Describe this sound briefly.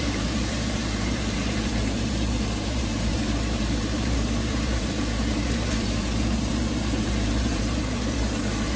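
Pork chop pieces frying in oil in a pan, a steady sizzle.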